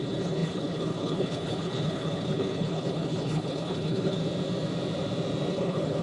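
A steady mechanical drone, a dense low hum with a few thin, high held tones over it, and two faint ticks about one and a half and three and a half seconds in.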